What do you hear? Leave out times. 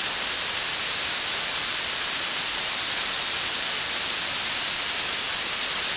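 Kerosene and liquid-oxygen 7-ton-class liquid rocket engine, the Nuri launcher's third-stage engine, in a steady burn on its test stand: a loud, even hiss that does not change.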